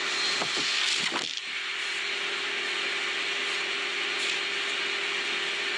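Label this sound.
motor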